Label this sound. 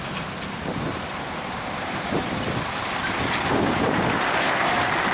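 crane engine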